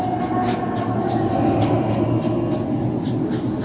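Green wax crayon being rubbed back and forth on a textbook page, colouring in a leaf drawing: a quick run of faint scratchy strokes on paper, several a second.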